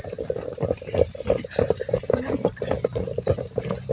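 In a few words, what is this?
insects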